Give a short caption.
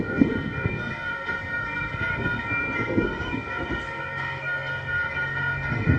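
Level crossing warning bells ringing continuously in a steady high ringing, over a low rumble that rises and falls.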